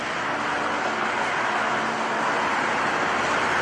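Road traffic: a steady rushing noise that swells slowly.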